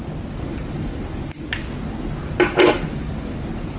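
Nail-style clippers snipping monofilament: a faint click or two about one and a half seconds in, then two sharp snaps close together near the three-second mark.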